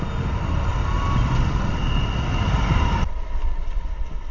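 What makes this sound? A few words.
motorcycle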